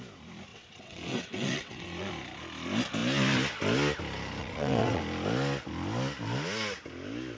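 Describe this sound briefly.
Enduro dirt bike engine revving up and down again and again in short throttle bursts as it climbs a rocky trail.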